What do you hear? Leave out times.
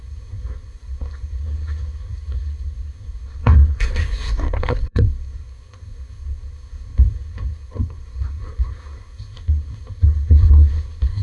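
Unboxing handling noise: a paper manual, polystyrene foam packaging and plastic wrap being moved and rustled over a low rumble, with scattered light clicks.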